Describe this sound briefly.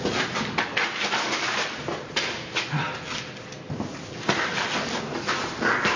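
A large cardboard box scraping and bumping against a car's rear door opening and back seat as it is worked out, with irregular knocks and rubbing, and a few brief grunts of effort.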